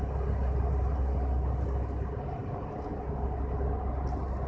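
Steady low engine drone of a passing offshore supply vessel's diesels: a deep, even rumble with a faint constant hum above it.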